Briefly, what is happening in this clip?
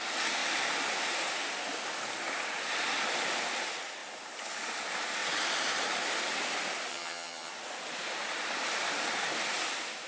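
Sea waves breaking on a sandy beach.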